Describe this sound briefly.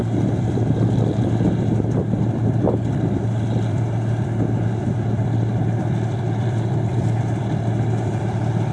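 New Holland 1545 combine harvester running under load as it cuts ripe rice: a steady deep engine hum under a dense mechanical din from the header and threshing gear, growing a little louder as the machine comes closer.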